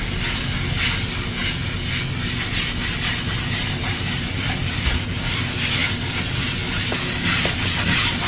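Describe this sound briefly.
Cotton rag wiping wood stain onto an oak table top: a soft, uneven swishing of cloth on wood.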